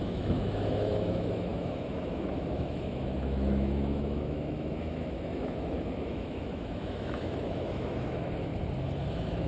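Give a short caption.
Road traffic close by: car engines running and accelerating past over a steady low noise.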